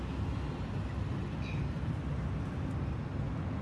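Steady low rumble of street traffic, with no distinct clicks or tones from the machine.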